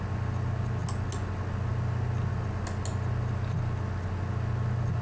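Two quick pairs of computer clicks, about two seconds apart, over a steady low hum.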